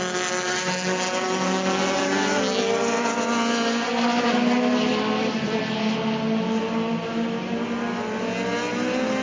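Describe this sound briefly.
Touring race car engines running hard, the engine note climbing under acceleration and dropping back at gear changes several times.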